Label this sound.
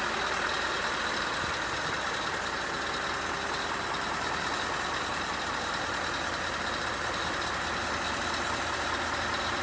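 truck engine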